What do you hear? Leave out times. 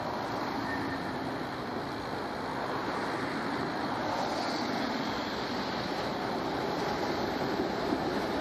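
Street tram running on its tracks amid road traffic, a CAF Urbos 3 low-floor tram rolling along.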